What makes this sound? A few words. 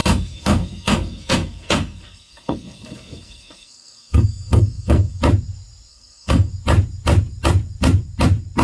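hammer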